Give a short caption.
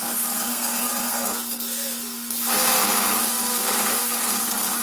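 Angle grinder with a wood-carving disc running and cutting into a walnut slab, a steady whine. After a short quieter gap, a drill press bores into the walnut with a Forstner bit, its motor steady and the cutting louder at times.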